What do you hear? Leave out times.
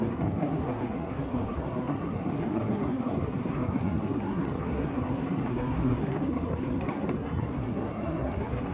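Diesel locomotive running at speed along the line, heard from beside its cab: a steady engine drone mixed with the noise of the train on the rails and rushing air.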